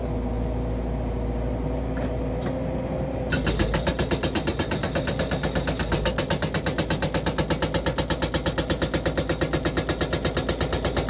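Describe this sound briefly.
An HWX68 SB40 silenced box-type hydraulic breaker on a small excavator hammers rock in rapid, even blows.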